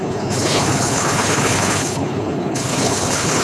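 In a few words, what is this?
airbrush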